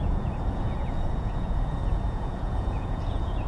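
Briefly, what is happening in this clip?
Outdoor ambience: low wind rumble on the microphone with many short, scattered bird-like chirps and calls, and a faint steady high whine underneath.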